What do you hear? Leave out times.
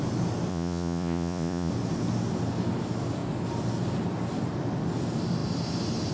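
Keihan 7000 series electric commuter train standing at a platform with its doors open, its onboard equipment giving a steady hum under an even noise.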